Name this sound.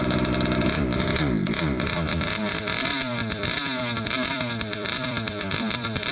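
RC car engine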